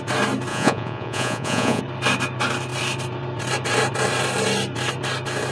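A wood lathe's motor hums steadily while a steel turning tool cuts into a spinning pine table leg, giving short, irregular scraping rasps several times a second as the tool is worked against the wood.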